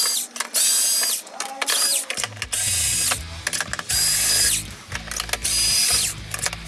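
Cordless pen-style screwdriver running in short bursts with a steady high whine, about six runs of under a second each, as it backs screws out of an RC tank's plastic hull.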